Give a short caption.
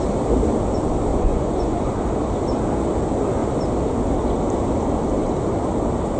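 Steady low rush of wind outdoors.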